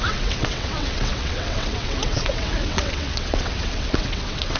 Plänterwald, Berlin, Nemčija - walking, wind
forest path, wind in high trees, leaves changing their colors, sounds of cement factory slowly appear
Sonopoetic paths Berlin
Berlin, Germany, 6 September 2015, 16:47